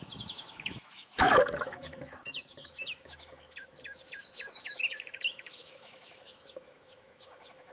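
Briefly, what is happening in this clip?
Songbirds chirping and trilling, with many quick repeated notes. Two sharp knocks break in.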